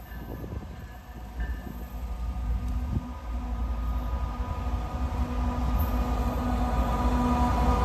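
Freight train approaching, its low rumble growing steadily louder, with a few steady tones rising above it from about three and a half seconds in.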